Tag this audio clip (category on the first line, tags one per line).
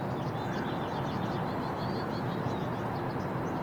Soundscapes > Urban
ambience
cars
city
field-recording
neighborhood
noise
people
soundscape
street
town
traffic
urban